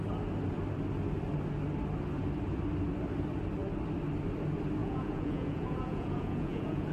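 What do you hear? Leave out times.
Steady, loud drone of machinery running in an underground hydroelectric powerhouse: an even rush with a constant low hum.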